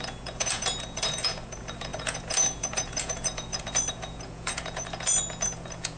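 Light metallic clicks and ticks from a Honda CB750 gearbox's shift drum being turned with a screwdriver, its spring-loaded detent wheel riding up over the drum's pins and dropping back between them into each gear position. The clicks come irregularly, a few a second, some with a brief metallic ring.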